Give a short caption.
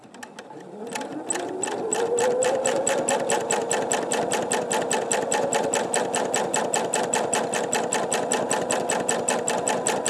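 Sewing machine stitching free-motion quilting.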